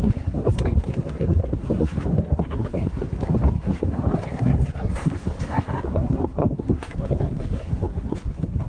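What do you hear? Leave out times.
Strong wind buffeting the microphone: a heavy, uneven rumble that gusts up and down.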